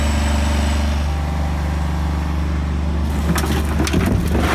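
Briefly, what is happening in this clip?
Scattered light knocks and scrapes of broken asphalt being handled.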